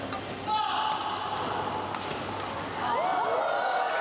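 Badminton racket strikes on a shuttlecock, two sharp hits about two seconds apart, over the chatter of a crowd in a large indoor hall. The crowd grows louder near the end.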